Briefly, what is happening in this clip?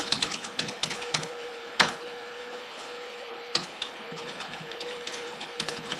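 Computer keyboard being typed on.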